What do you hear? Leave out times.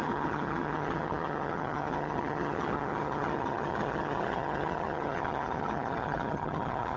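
Kenworth W900L semi truck's Detroit Series 60 12.7-litre diesel engine running, with a steady high tone through it.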